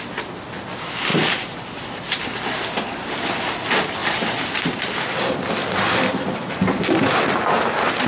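A stack of tissue paper rustling and crinkling as it is folded back and forth into accordion pleats and creased flat by hand, with a few sharper rustles.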